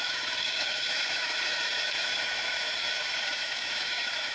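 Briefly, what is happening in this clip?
Dirt bike engine running at a steady pace while riding singletrack, an even drone that hardly changes in pitch.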